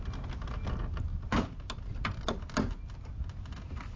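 Plastic bumper trim panel of a GMC Canyon being pried loose by hand: a series of sharp clicks and snaps as its clips let go, loudest about one and a half seconds in and again near three seconds.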